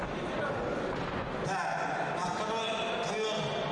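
Voices in a sports hall: a background of crowd chatter, with men's voices calling out more clearly from about halfway through.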